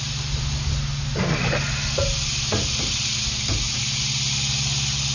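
A few light clicks and clinks from an alternator being handled and set against a mini excavator's engine, over a steady high hiss and a low steady hum.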